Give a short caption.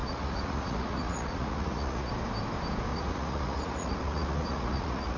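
Steady outdoor rushing noise.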